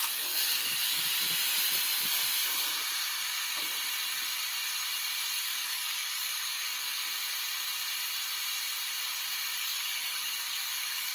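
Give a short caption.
Oxy-hydrogen gas welding torch flame hissing steadily.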